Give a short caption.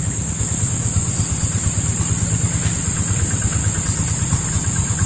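Steady, high-pitched insect drone, one unbroken shrill note, over a low rumble.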